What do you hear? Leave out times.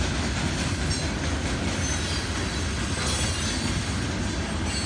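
Loaded hopper cars of a long freight rock train rolling past on steel rails: a steady heavy rumble of wheels on track, with squealing wheels coming and going and some clickety-clack over the rail joints.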